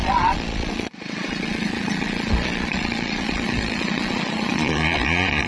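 Men's voices calling out while heaving heavy logs up onto a truck, over a steady engine hum. The sound drops out for an instant about half a second in.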